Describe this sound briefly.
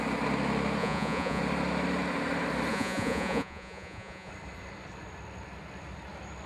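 Heavy Tatra trial trucks' diesel engines running under load as they crawl over rough off-road ground, in three separate takes: loud.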